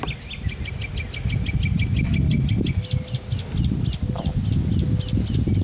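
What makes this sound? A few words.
bird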